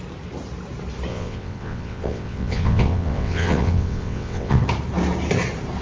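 Kitchen stove sounds: a steady hiss from lit gas burners and chicken frying in a wok, with a few sharp clinks of a metal ladle against a pot in the second half.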